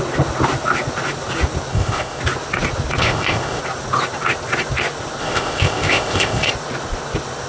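Kitchen knife dicing bell peppers on a wooden cutting board: irregular sharp taps of the blade hitting the board, about two a second.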